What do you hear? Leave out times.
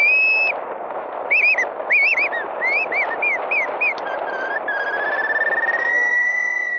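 A mouth-blown bird decoy whistle imitating sandpiper calls to lure shorebirds toward a net: a string of clear whistled notes, some held, a quick run of short notes.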